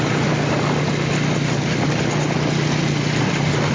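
Motorcycle engine running at a steady speed while pulling a second motorcycle on a tow rope: a constant low drone under an even rush of wind and road noise.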